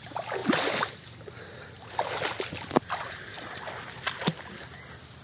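Footsteps wading through shallow muddy water and brushing through tall grass, each step a splash or slosh, coming irregularly every second or so.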